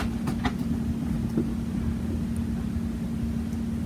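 A steady low hum with a constant tone and a rumble underneath.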